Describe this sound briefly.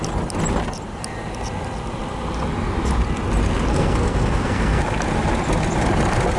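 4x4 vehicle driving along a rough dirt trail: steady low engine and tyre rumble with frequent knocking and rattling from the bouncing body and suspension.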